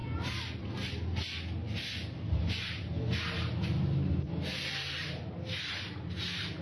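Stiff scrubbing brush scraping back and forth over a wet concrete floor, in quick rhythmic strokes about two a second.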